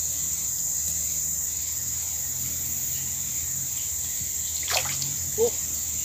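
Steady high-pitched drone of forest insects, crickets and cicadas. Two brief sounds come just before and after five seconds in; the second is a short low chirp and the loudest moment.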